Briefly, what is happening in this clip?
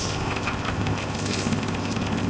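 A cooling fan humming steadily, with a few light clicks and knocks as a test-lead plug is pushed into a multimeter's sockets.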